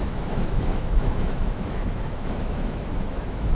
Top of Sniezka mountain - top
recorded on the top of Sniezka mountain. Hiding behind a small building in order to avoid heavy wind (wasn't able to avoid some clipping and distortion). Tourists walking around, man pulling an upset dog, tiny shards of snow hitting the recorder. (sony d-50)
22 January 2017